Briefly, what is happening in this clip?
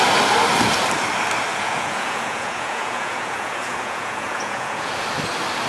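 Honolulu Fire Department Engine 6, a 2013 Pierce Arrow XT pumper, drives past and away.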